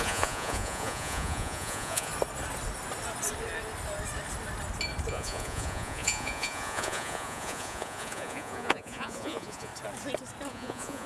Richmond Terrace, Brighton, Vereinigtes Königreich - Brighton - the Level - sounder preperation
In Brighton at the Level - a public playground - here a short recording of the preperation of a group of art students for their presentation at the Brighton sound art festival
soundmap international:
social ambiences, topographic field recordings